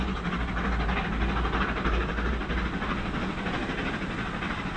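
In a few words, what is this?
steam locomotive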